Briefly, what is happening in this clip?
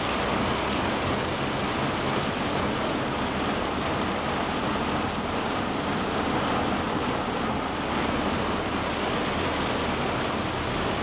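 Heavy rain falling on a car's roof and windscreen, heard from inside the cabin as a steady, loud hiss.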